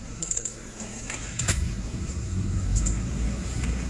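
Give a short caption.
Scattered keystrokes on a computer keyboard as code is typed.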